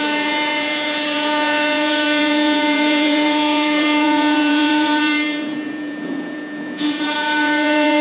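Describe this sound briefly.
ATC CNC router's spindle whining steadily as it carves a wooden board, a high, even whine over a loud cutting hiss.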